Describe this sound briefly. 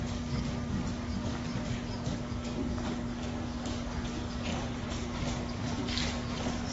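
Hoofbeats of a dressage horse trotting on indoor arena sand footing, soft irregular thuds that come and go as the horse circles, over a steady low hum.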